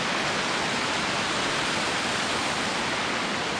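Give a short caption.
Waterfall spilling down a limestone rock face and splashing into the pool below.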